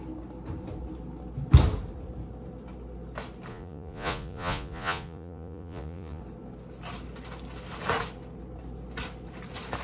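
Kitchen handling noises: one solid thump about one and a half seconds in, then a scatter of light knocks and rustles, as pot holders, an oven mitt and a foil-covered glass baking dish are handled on a countertop.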